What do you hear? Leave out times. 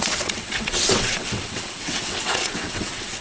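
Six-week-old Shichon puppies play-wrestling, with scattered scuffling knocks and a few brief puppy vocal sounds.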